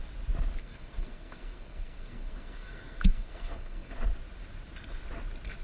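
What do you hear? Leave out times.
Small waves slapping and knocking against the plastic hull of a sit-on-top kayak, over a steady low rumble of wind on the microphone.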